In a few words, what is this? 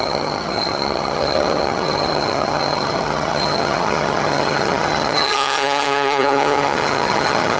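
train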